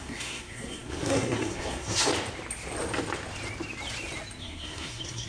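Rustling and handling of a nylon gym bag as things are pulled out of it, with a few short noisy rustles and many brief, high chirp-like squeaks.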